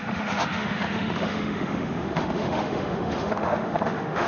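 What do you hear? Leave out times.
Phone microphone being handled as the phone is propped on the ground: fingers rubbing and scraping over it, with scattered small knocks, over a steady low hum.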